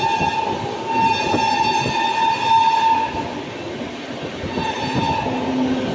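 Passenger express coach wheels squealing on the rails: a steady high screech that breaks off briefly about half a second in and dies away around halfway. A lower squeal follows for a second or two near the end. Underneath runs the clatter and knocking of the coach over rail joints and points.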